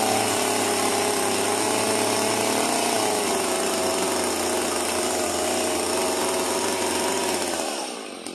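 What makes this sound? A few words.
chainsaw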